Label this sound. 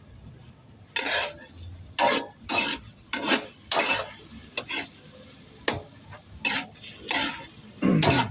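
wok stirring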